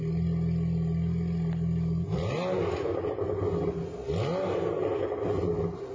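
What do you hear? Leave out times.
Porsche 991.1 Carrera 4S's 3.8-litre flat-six running through a Fi Exhaust valvetronic system with catless headers and the exhaust valves open.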